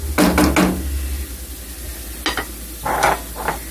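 Metal cookware and a utensil clinking and clattering: two quick clatters about half a second in, a single sharp clink about halfway through, then a few softer scrapes.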